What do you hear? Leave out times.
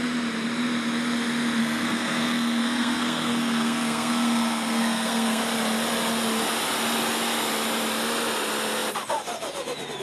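Pro stock pulling tractor's turbocharged diesel engine running flat out on a pull.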